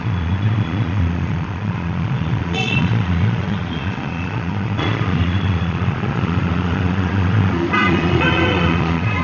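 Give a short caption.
Busy city road traffic heard from a moving vehicle.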